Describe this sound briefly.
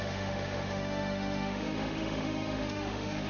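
Small engine of a mini dumper running close up, its pitch dipping and rising as it works under load hauling dirt.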